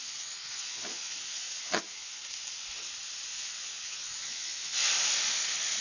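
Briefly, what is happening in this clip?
Vegetables sizzling in hot oil in a steel wok, with a few sharp knocks of the wooden spatula.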